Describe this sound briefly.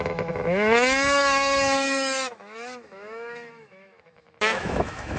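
Snowmobile engines revving hard as the sleds are stood up on their tracks in wheelies, the pitch climbing under full throttle and falling as the throttle is eased, with a few short throttle blips.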